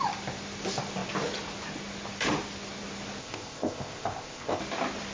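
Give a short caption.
Four-week-old Smooth Collie puppies playing.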